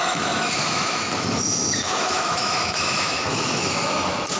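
Badminton doubles rally: shuttlecock hits and shoes squeaking on the court, over a steady hubbub from spectators in the hall.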